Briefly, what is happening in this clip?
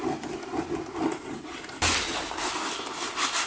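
A cloth rubbing over the surface of a black vegetable-tanned leather bag.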